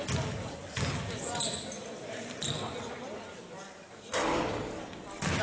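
Basketball bounced on a hardwood gym floor by a player dribbling at the free-throw line, several echoing bounces about a second apart, one louder knock near the end. Voices talk underneath.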